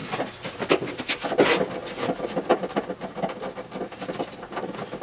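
MDF panels and screws being handled, with a screwdriver working a screw into the panel: irregular small clicks, taps and scrapes.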